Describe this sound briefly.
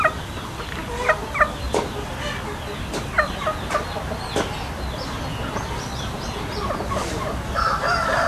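Chickens clucking, with short calls scattered throughout and a few sharp clicks.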